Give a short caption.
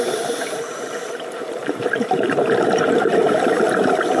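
Underwater sound of a scuba diver breathing through a regulator.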